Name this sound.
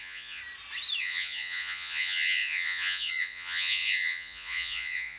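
parrot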